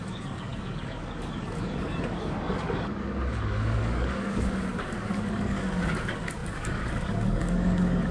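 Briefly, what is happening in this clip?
Acura Legend's V6 engine running.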